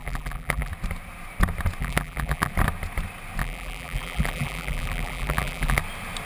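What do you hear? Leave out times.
Mountain bike descending a rocky dirt trail: wind buffeting the microphone, tyres rolling over dirt and gravel, and frequent sharp rattles and knocks from the bike over rocks and roots.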